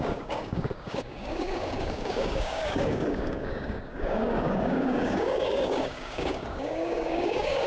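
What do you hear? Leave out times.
Traxxas Slash 4x4 electric RC truck driving through snow, its motor whine rising and falling over and over with the throttle.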